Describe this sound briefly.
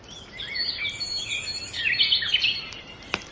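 Small birds chirping and calling in quick bursts.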